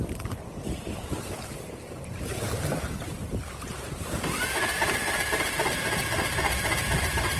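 Wind buffeting the microphone over lapping shallow water. About four and a half seconds in, a steady high mechanical whine from a small motor starts and holds.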